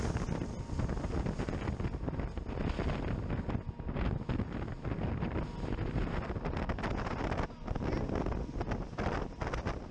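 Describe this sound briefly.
Wind buffeting the microphone of a RIB running fast over choppy sea, with irregular gusts and the rush and splash of water and spray along the hull.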